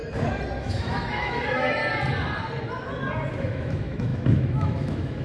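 Basketball bouncing on a hardwood gym floor as a player dribbles, low thuds in the second half, over shouting voices of players and spectators echoing in the gymnasium.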